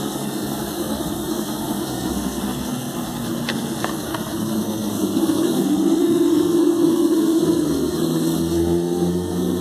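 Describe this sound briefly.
Traxxas TRX-4 RC crawler's electric motor and gearbox whining as it creeps along under throttle, the pitch wavering with the throttle.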